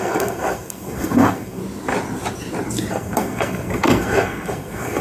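A few faint clicks and light knocks from a Singer Fashion Mate 3342 sewing machine's needle and bobbin-hook mechanism as the handwheel is turned slowly by hand, so that the needle drops and picks up the bobbin thread.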